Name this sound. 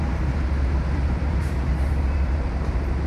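freight train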